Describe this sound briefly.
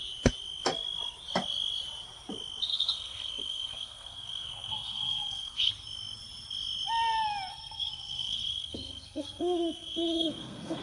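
Night forest ambience: crickets trilling steadily, with an owl hooting over them.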